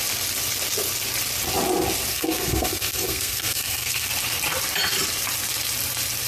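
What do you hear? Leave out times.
Onions, bell peppers and green chillies frying in oil in a frying pan, sizzling steadily, with a few sharp clicks and ticks.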